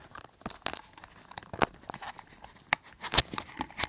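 Handling noise from a gas mask and its parts being fiddled with: scattered sharp clicks and knocks, several louder ones in the second half, over a light rustling.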